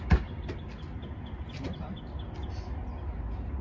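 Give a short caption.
A basketball being dribbled.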